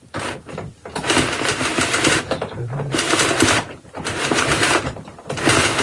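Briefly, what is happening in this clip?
A tram destination blind being wound by hand through its box: the blind and its rollers make a rattling, rustling run in several spells, with brief pauses between turns.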